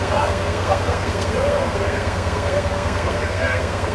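Rock-crawling buggy's engine running at a low, steady pace under load as it crawls up a vertical rock ledge, with indistinct voices of onlookers over it.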